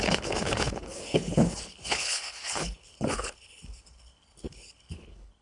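Rubber eraser rubbing back and forth over drawing paper, with several light knocks on the tabletop; the rubbing dies down about three and a half seconds in.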